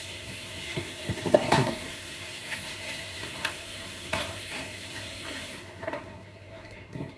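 Water running steadily with dishes and utensils knocking and clattering. The running water stops about five and a half seconds in, and a few knocks follow.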